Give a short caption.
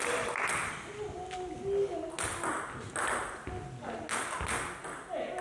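Table tennis ball clicking off bats and table in quick strikes.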